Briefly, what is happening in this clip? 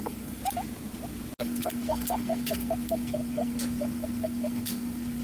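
Guinea pig vocalizing with a fast, low pulsing call.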